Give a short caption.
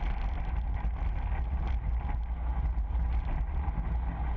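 Wind rumbling steadily on a bike-mounted GoPro's microphone as a mountain bike rolls along a gravel road.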